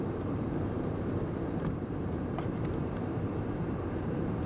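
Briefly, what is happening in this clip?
Steady road and engine noise inside a moving car's cabin.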